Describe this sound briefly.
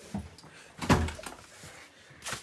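Scattered knocks and bumps with rustling in a small room.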